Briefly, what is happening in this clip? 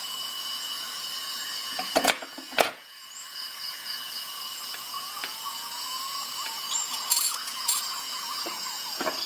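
Steel multi-tool bottle openers clicking and clinking against beer-bottle crown caps and a glass tabletop as caps are pried off.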